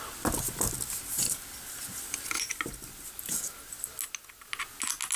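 Small metal clicks and knocks as the float bowl cover of a Mikuni Solex PHH carburetor is handled and its centre bolt is turned with a hex bit. Scattered single clicks are followed by a quick run of clicks near the end.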